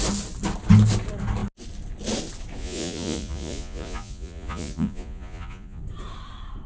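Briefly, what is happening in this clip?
Loose gravel crunching and shifting as someone moves across a gravel crawl-space floor.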